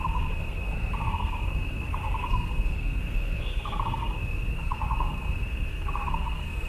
BiHu Park, Taipei City - in the Park
Frogs sound, Insects sound, Birdsong, Traffic Sound
Taipei City, Taiwan, 4 May 2014